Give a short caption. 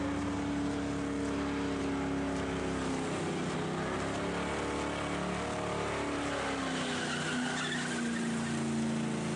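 White Ford ute's engine held at high revs through a burnout, its pitch rising and falling in slow waves as the rear tyres spin and smoke.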